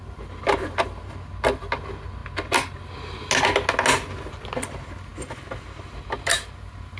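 Scattered small clicks and taps of a screwdriver on the metal screws and bracket of a mini PC's CPU heatsink as it is fastened down, with a quick run of clicks about three and a half seconds in.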